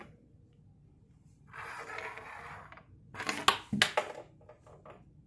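Plastic mini football helmet sliding across a wooden tabletop, then several sharp clacks as it knocks into other plastic mini helmets, with a few lighter ticks after.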